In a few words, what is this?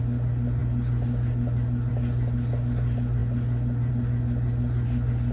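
crochet hook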